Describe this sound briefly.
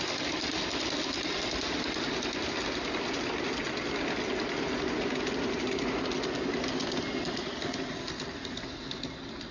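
G scale model train running past on its track, wheels clicking and rattling over the rails with a steady running noise. The sound fades steadily as the train draws away.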